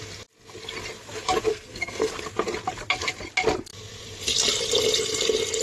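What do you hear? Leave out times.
Knife tapping through a tomato on a wooden chopping board.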